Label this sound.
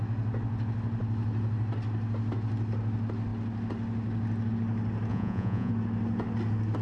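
diesel locomotive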